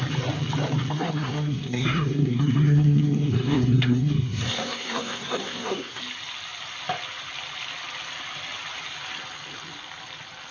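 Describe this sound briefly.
Blended chili spice paste sizzling as it fries in hot oil in a wok, with a metal spatula scraping and stirring against the pan.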